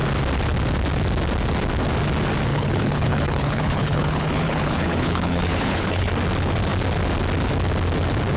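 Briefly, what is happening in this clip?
Gasoline engine of a large radio-controlled aerobatic plane running in flight, heard from an onboard camera with heavy wind rush over the microphone.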